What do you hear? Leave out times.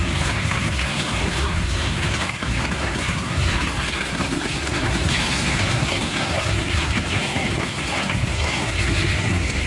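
Water from the pond's chamber filter spilling over a small waterfall outlet into a fish pond, a steady trickle and splash.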